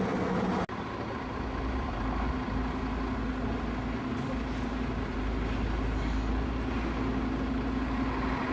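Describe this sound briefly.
Street noise.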